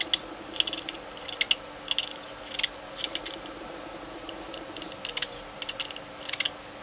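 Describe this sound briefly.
Small 3D-printed resin model of an electric unicycle worked in gloved hands.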